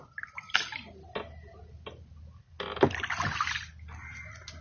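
Water sloshing and splashing close by: a few short light splashes, then a louder splash about three seconds in.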